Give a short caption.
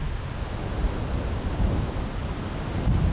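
Wind buffeting a camera microphone.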